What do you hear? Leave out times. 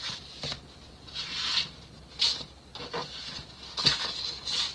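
Paper sticker sheets being handled: irregular soft rustling and scratching.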